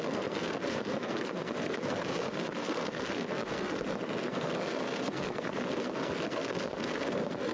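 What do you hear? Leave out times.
Fireworks display in a dense, unbroken barrage: aerial shells and crackling effects go off in rapid succession with no pause between them.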